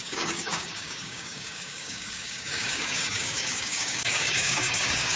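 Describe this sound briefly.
Double-station extrusion blow molding machine running: a steady hissing noise, broken by several sharp knocks at irregular times.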